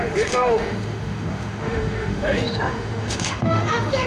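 A stick strikes a hanging piñata once, a sharp hit near the end, just after a brief swish of the swing. Voices of people standing around are heard earlier.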